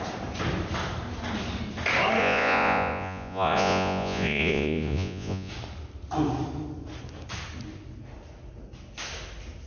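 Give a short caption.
Table tennis rallies: the ball clicking sharply off the paddles and the table in quick back-and-forth hits, with voices in the room between points.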